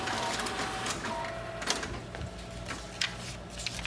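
Xerox office copier printing a job: a steady motor hum and whir with repeated sharp clicks from the paper-feed mechanism as the printed sheet is delivered to the output tray.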